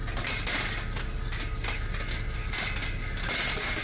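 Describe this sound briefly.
Steel balls running through a stainless-steel wire rolling ball sculpture: many metallic clicks and clinks as the balls roll along the wire tracks and drop against the steel cups, over a steady low hum.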